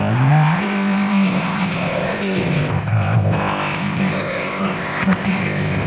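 Off-road 4x4's engine revving hard under load while climbing a muddy slope: the pitch rises and holds, drops about three seconds in, rises and holds again, then starts to fall near the end.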